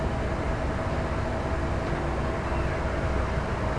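Steady background hum and hiss, with a low rumble and a thin constant tone, from the recording microphone's surroundings; no speech.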